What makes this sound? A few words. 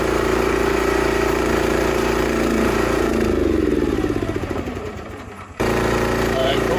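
log splitter engine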